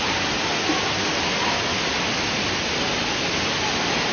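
Steady rushing noise of running water echoing around an indoor water-park pool hall, with faint distant children's voices.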